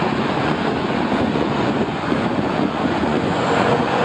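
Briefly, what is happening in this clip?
Heavy articulated trucks driving through a road junction: a steady mix of diesel engine noise and tyre noise.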